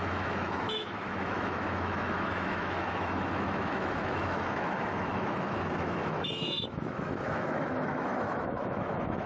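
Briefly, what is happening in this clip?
Heavy lorries driving past in a convoy, engines and tyres running steadily as road traffic noise. The sound changes abruptly several times as the footage cuts between shots.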